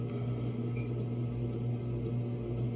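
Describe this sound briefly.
Electric pottery wheel spinning at speed, its motor giving a steady, even hum.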